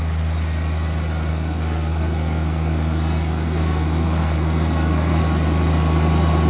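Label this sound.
tractor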